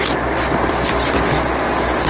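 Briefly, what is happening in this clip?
A sheet of paper rustling and crinkling in short, scattered bursts as a letter is unfolded and handled, over a steady low hiss.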